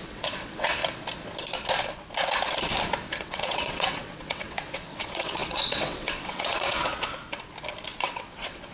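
Tin wind-up robot dog toy's clockwork being wound by its key, the ratchet clicking in short irregular bursts, one per turn of the key, with brief pauses between.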